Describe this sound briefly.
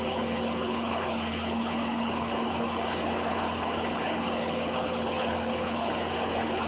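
Skid steer loader's engine running steadily as the machine works the course.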